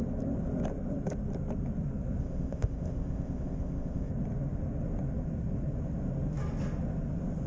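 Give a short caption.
Steady low rumble of wind and road vibration on a camera riding along on a moving bicycle, with a few sharp clicks and knocks scattered through.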